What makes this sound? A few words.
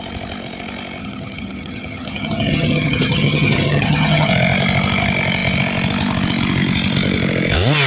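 chainsaw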